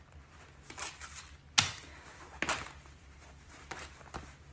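Leggings being unfolded and handled: soft rustling of the fabric with a few short, sharp snaps, the loudest a little under two seconds in.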